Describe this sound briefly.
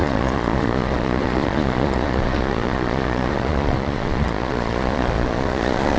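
Steady road noise and low rumble from travelling along a city street in traffic, with no sudden events.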